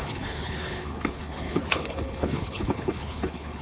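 Thule EasyFold XT 2 hitch bike rack, loaded with two e-bikes, unlatched and tilted down: a few faint, scattered clicks and knocks from its latch and pivot, over a steady low hum.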